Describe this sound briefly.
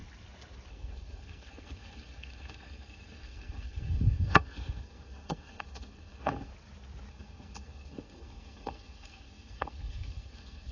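Kitchen knife cutting peeled tomatoes, with scattered soft clicks and taps as pieces drop into a plastic chopper bowl.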